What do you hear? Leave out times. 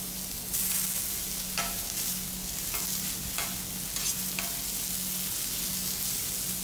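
Vegetables sizzling on a teppanyaki steel griddle, with frequent sharp clicks and taps of metal spatulas on the plate as they are turned and moved. A steady low hum runs underneath.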